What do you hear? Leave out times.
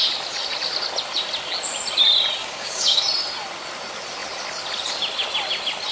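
White-throated kingfisher giving its whinnying trill.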